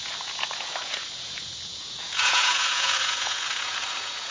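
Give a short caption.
Steady, high insect chorus.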